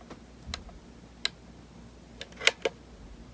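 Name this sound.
rotary knob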